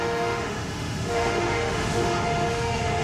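Locomotive air horn sounding a chord, breaking off about half a second in and coming back louder, its pitch sliding down near the end as it goes by, over the rumble of the train on the rails.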